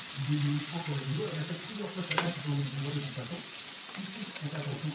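Sausages and vegetables sizzling steadily on a plancha griddle, with a couple of light clicks about two seconds in.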